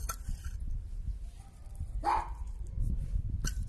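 A dog barks once about two seconds in, with a shorter, sharper bark near the end, over a low rumble.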